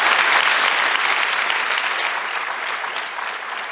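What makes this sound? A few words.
applause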